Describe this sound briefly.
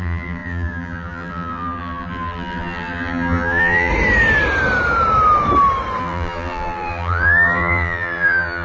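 Ambulance siren wailing as the ambulance approaches and passes.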